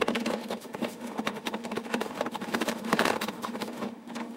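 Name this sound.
dog scratching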